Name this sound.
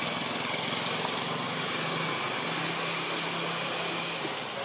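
engine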